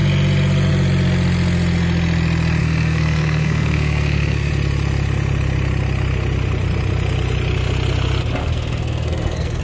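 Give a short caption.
John Deere 5050D tractor's three-cylinder diesel engine working under load as it drags an implement through sandy soil.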